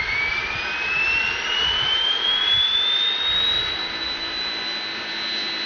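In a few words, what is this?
turbo-generator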